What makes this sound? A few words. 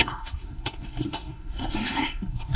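pouring milk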